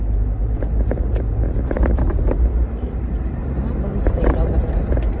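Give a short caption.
Steady low rumble of a car's road and engine noise heard inside the cabin, with indistinct voices now and then and a few sharp clicks.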